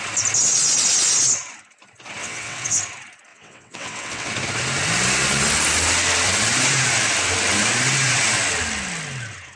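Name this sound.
car engine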